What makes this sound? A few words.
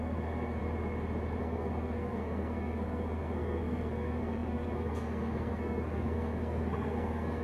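train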